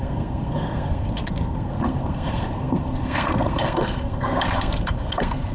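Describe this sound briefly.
Irregular knocks, clicks and splashes as a fish is netted at the side of a small boat and lifted aboard, over a steady low rumble.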